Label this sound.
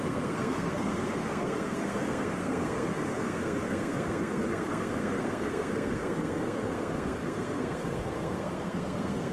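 river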